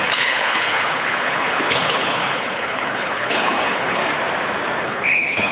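Ice hockey play: a few sharp clacks of sticks and puck over the rink's steady noise. About five seconds in, a referee's whistle blows a short steady blast that stops play.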